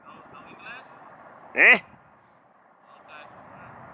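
A man's voice calls out once, briefly, with rising pitch, about two seconds in. Faint voice fragments and steady low background noise fill the rest.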